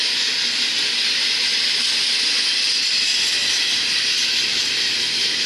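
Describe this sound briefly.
Double-stack container cars rolling past: a steady rushing hiss of steel wheels on rail.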